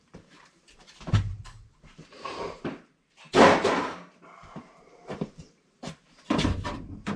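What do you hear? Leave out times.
Irregular sheet-metal knocks, clanks and scrapes from the furnace's coil cabinet and its loose metal panels being handled and shifted.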